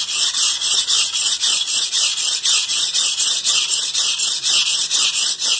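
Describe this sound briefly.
Steel santoku blade scraped back and forth across a wet Shapton Pro 320-grit whetstone in rapid, even strokes, grinding a dull edge on the coarse stone.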